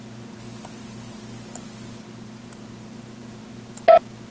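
Computer mouse clicks: a few faint ones about a second apart, then a single much louder, brief knock a little after four seconds in, over a faint low steady hum.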